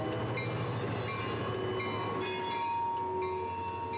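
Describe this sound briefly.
EMD diesel locomotive engine running with a low rumble while its air horn sounds several long blasts.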